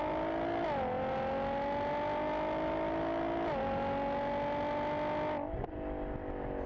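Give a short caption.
Nissan GT-R R35's twin-turbo V6 heard from inside the cabin, driven hard.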